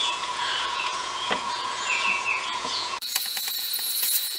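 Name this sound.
ambience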